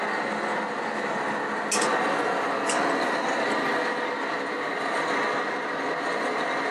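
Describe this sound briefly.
Handheld gas torch burning with a steady hiss while it heats a Ford Model T engine block for a babbitt front main bearing pour.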